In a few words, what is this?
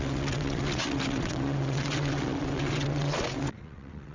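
distorted noise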